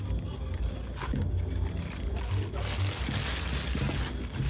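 Plastic packaging bag crinkling as gloved hands handle it, with a single light knock about a second in.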